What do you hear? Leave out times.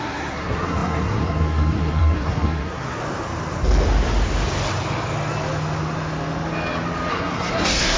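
Road traffic noise with heavy low rumbles.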